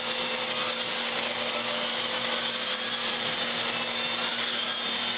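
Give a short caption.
Vacuum cleaner running steadily, a constant whine over the rush of air, its hose nozzle drawn along a black and tan coonhound's coat to pull out shed hair.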